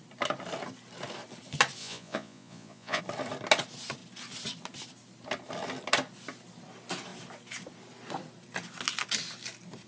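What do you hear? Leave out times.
Paper rustling and tape handling as a cardstock panel is taped down onto a handmade card, with irregular sharp clicks and taps from the hands and paper on the table.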